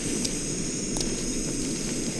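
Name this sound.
camping stove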